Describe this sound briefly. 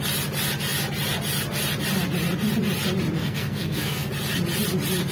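Teak wood being hand-sanded with a sheet of sandpaper.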